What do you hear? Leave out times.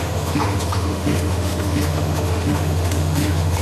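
Belgian Malinois eating raw minced meat from a bowl: irregular wet smacking, licking and chewing clicks. A steady low hum runs underneath.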